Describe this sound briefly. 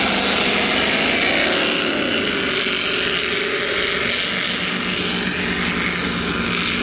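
Offshore racing powerboats accelerating past one after another, their big marine engines running loud with pitch that rises and falls as each boat goes by.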